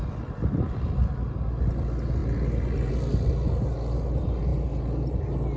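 Farm tractor engine running steadily as it tows a hay-ride wagon, a continuous low drone under outdoor noise.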